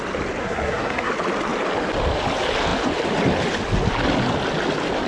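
Shallow, fast stream water rushing over rocks, heard close up with the microphone down at the water's surface: a steady rush with some low buffeting about halfway through.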